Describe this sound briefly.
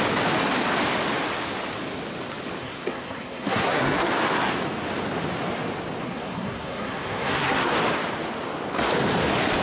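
Ocean surf breaking on the beach.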